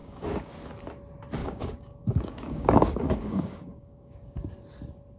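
Large cardboard toy box being handled and turned over: scattered scrapes, taps and rustles, the loudest about three seconds in, dying away after about four seconds.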